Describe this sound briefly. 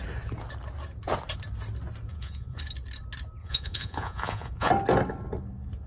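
Metal clinking and clicking of hand tools and bolts being worked at a planter's gauge wheel hub.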